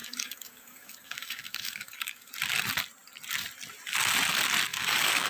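Clear plastic bag crinkling and rustling as pieces of honeycomb are handled in it, in several spells, the longest and loudest in the last second and a half.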